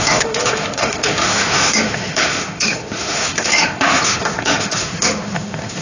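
A metal spoon stirring porridge in a stainless steel saucepan, with irregular clinks and scrapes against the pan's sides and bottom.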